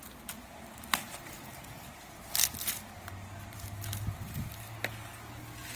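A hand trowel and gloved hand digging in loose garden soil to unearth sweet potatoes. There are a few separate scrapes and crackles of soil, dry roots and leaves, spread out, with the sharpest one near the end.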